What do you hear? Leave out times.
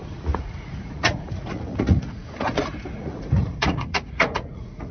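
Irregular light clicks and knocks from hands working at a cabinet of drawers, a few sharper taps among them.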